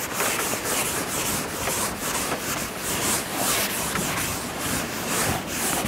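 Chalkboard eraser wiping chalk off a chalkboard: faint, repeated swishing strokes, about two to three a second.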